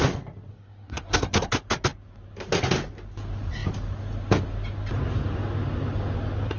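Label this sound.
knocking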